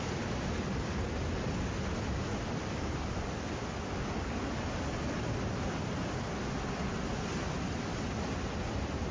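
Sea surf washing and breaking against shore rocks, a steady rushing noise, with wind buffeting the microphone.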